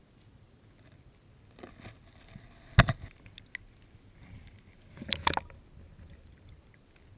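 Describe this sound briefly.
Muffled water rumble heard through a GoPro Hero2's waterproof housing held underwater in a shallow river.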